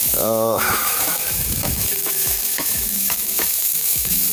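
Ground beef frying and sizzling in a stainless steel pan as it browns, stirred with a metal utensil that clicks and scrapes against the pan now and then. About half a second in there is a short voiced sound, like a brief hum.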